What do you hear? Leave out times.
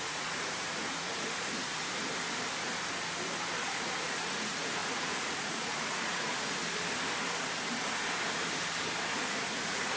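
High-pressure wash wand spraying cold rinse water onto a box trailer's side panels: a steady hiss of spray.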